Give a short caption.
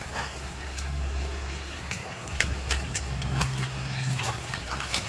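Water trickling and splashing, with many scattered light clicks and a steady low rumble underneath.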